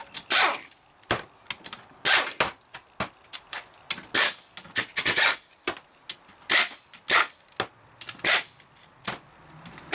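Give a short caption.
Pneumatic impact wrench hammering in short, repeated bursts as it spins out the transmission oil pan bolts one after another, about twenty bursts in all.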